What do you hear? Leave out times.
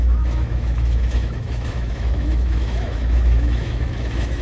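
Crowded shop's background sound: a steady low rumble with faint, indistinct voices of other shoppers.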